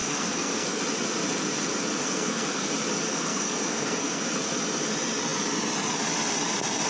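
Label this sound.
gas torch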